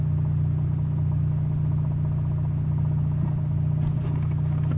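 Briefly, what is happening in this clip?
Small electric motor of a rotating mirrored display turntable running with a steady low hum, with a few faint clicks scattered through.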